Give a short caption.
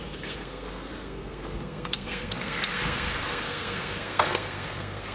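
Indoor room tone with a steady air-conditioner hum.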